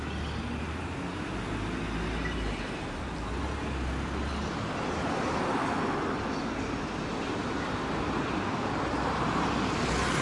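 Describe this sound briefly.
Hiroshima Electric Railway 1900-series streetcar no. 1906 running along street-embedded track over road traffic.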